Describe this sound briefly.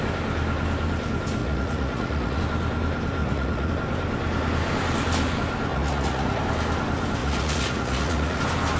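Isuzu KC-LV380 bus's V8 diesel idling steadily while the bus stands still, heard inside the passenger cabin, with a faint steady high tone. A few vehicles pass outside, swelling and fading.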